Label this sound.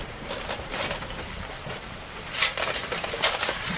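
hoe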